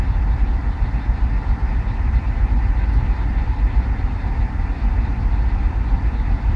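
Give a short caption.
A steady low rumble with a faint constant hum above it, unchanging throughout.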